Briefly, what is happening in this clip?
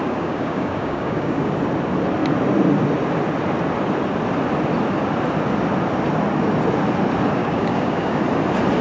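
Bombardier R62A subway train running toward the listener on elevated track as it crosses over switches from the local to the center express track: a steady, even rolling noise of wheels on rail.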